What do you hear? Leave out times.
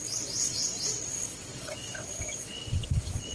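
Small birds chirping over a high, broken insect trill in a rural yard.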